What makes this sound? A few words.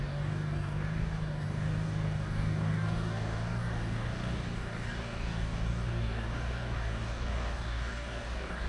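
4x4 engine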